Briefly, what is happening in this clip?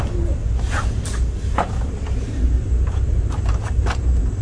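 Room tone: a steady low hum with scattered faint clicks and taps.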